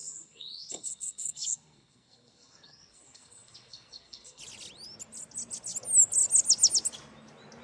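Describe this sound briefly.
Caged bananaquit (sibite) singing.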